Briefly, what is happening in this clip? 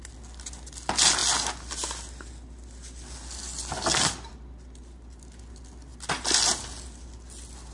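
A plastic bag of silicon carbide grit crinkling as it is handled, and loose grit crunching as it is pressed into wet JB Weld epoxy on a pistol grip. The sound comes in short, irregular bursts, about eight of them, with quieter gaps between.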